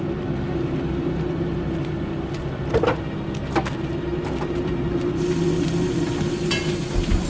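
Engine of an old Citroën DS saloon idling steadily, a low even hum, with two short sharp knocks about two and a half and three and a half seconds in.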